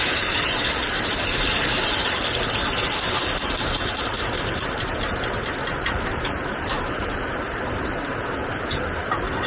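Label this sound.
frying pan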